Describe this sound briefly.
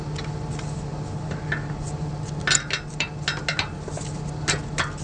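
Tractor engine idling steadily.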